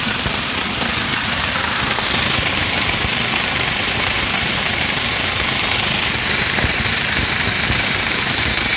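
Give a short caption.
Homemade motor-driven corn grinder running steadily under load, milling mixed corn and grain into grits.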